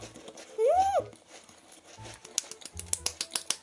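Hands clapping quickly, a run of sharp claps several a second starting about two and a half seconds in. Before that, about a second in, comes one short squeal of a voice that rises and falls in pitch.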